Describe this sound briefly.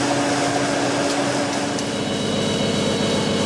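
Pama horizontal boring and milling machine running as its spindle tool machines a large valve body: a steady mechanical hum with a whine.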